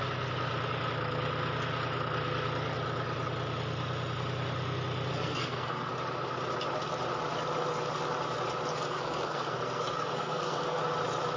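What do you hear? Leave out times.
John Deere tractor's diesel engine running steadily as the tractor drags a rear-mounted frame through a field of crop stalks, with a steady higher whine over the engine note.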